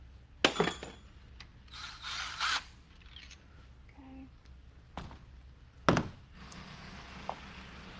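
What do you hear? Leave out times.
Metal tools and engine parts clanking while a connecting rod cap comes off a BMW S54 engine.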